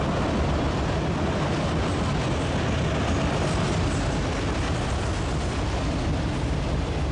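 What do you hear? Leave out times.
Autorack freight cars of a CSX train rolling past, their steel wheels running steadily on the rails.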